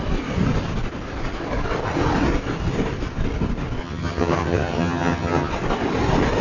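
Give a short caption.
Wind rushing and buffeting over the microphone, mixed with the running of a 2023 Suzuki GSX-8S's parallel-twin engine and tyre noise at steady highway speed: a dense, fluttering low rumble with no change in pace.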